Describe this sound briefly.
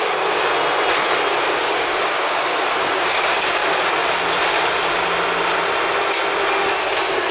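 Steady running noise inside a LiAZ-5256.25 city bus.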